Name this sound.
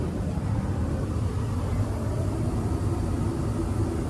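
aircraft cabin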